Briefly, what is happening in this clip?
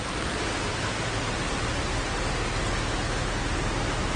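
Steady rush of water pouring through a sluice gate.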